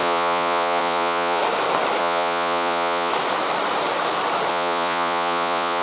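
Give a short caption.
Steady rush of water running down a wet rock face.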